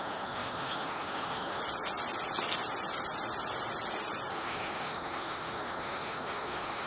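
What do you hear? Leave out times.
Cicadas singing in a steady high-pitched chorus, the pitch stepping slightly a few times.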